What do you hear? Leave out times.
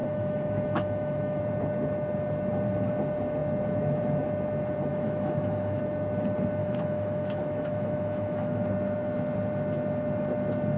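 Inside a TGV high-speed train car in motion: a steady hum and rumble of the train running.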